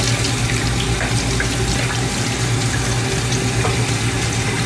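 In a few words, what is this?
faucet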